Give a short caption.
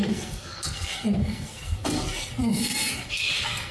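Steel plates of a selectorized weight-stack machine clinking and knocking against each other on the guide rods with each rep.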